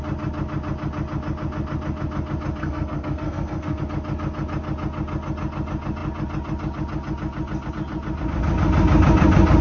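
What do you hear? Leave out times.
Narrowboat diesel engine running steadily at low revs with a regular chug.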